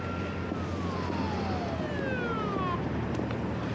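A distant police siren: a single held tone that falls steadily in pitch for about two seconds, over a low steady background hum.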